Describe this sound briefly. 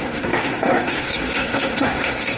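Wire whisk clinking and scraping against a stainless-steel saucepan as a sauce thickened with roux is whisked.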